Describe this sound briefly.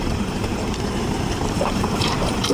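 Toyota Hilux pickup crawling over loose river boulders: a low engine rumble with its tyres crunching and knocking on the stones.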